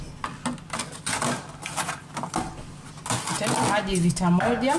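Clicking and crackling of a thin clear plastic container being handled over a wooden cutting board, with a string of sharp taps and knocks. A woman's voice comes in briefly near the end.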